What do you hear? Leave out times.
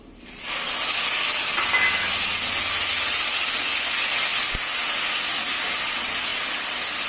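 Ground masala paste going into hot mustard oil in a kadai.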